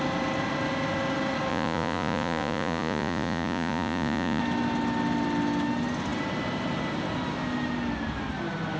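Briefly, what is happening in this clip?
Forklift's 318 V8 gas engine running with a whining tone on top, its pitch falling and rising several times as engine speed changes while the hydraulic boom is lowered and retracted.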